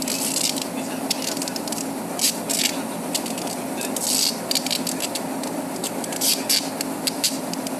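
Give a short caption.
Steady hum of a ship's deck machinery.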